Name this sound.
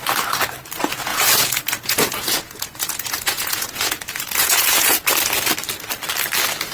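packaging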